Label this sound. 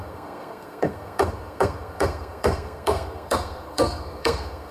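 hammer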